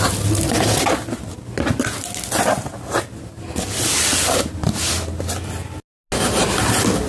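A cardboard parcel being torn open by hand: packing tape ripping and cardboard flaps and box being handled, in irregular tearing, crinkling and scraping noises with sharp clicks. The sound drops out to silence twice near the end.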